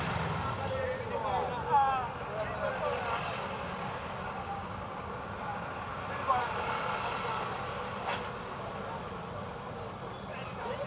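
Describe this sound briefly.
City street traffic heard from inside a vehicle: a steady low engine rumble that swells and eases as traffic moves.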